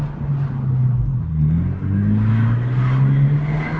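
Kia Ceed GT's 1.6 turbo engine heard from inside the cabin, running through a straight-through tuned muffler with a deep exhaust note. It revs up, eases off twice and pulls again.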